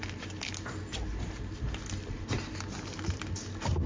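Jelly slime mixed with clay being stretched and pressed by hand, giving off soft sticky clicks and little crackling pops, with a few soft thumps near the end as it is pressed down.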